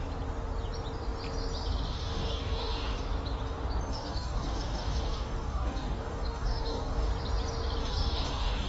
all the mornings of the ... - apr 27 2013 sat
Maribor, Slovenia